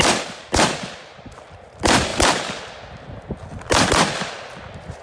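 Six rifle shots from a lightweight AR-15 with a 16-inch Ballistic Advantage pencil barrel, fired as three pairs. The first two shots come about half a second apart, and the last four come as two quick double taps about two seconds apart. Each shot is a sharp crack with a short echoing tail.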